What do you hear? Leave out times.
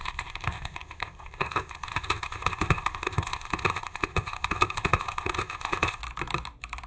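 Fast, continuous typing on a KBD8X MKII polycarbonate-case mechanical keyboard with Gazzew Boba U4T tactile switches lubed with 203g0 and MT3 Serika keycaps. The first part is typed on a POM plate in gasket mount.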